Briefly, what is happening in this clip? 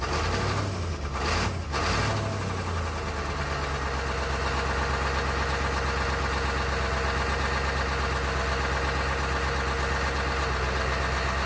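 Ford F450 wrecker's 7.3 IDI V8 diesel running through its exhaust stacks just after a cold start.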